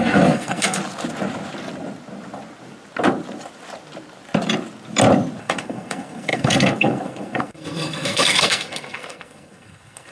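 Aluminium fishing boats being slid off a boat trailer: irregular metallic scrapes, knocks and clatter, with one sharp bang about halfway through.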